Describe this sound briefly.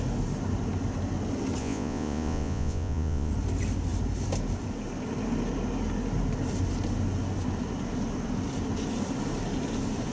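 Mitsubishi Pajero Sport 2.5 diesel engine running steadily while driving, heard from inside the cabin together with road noise. The low engine note shifts pitch a few times as speed changes.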